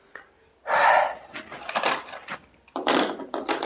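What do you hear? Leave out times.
Handling noise.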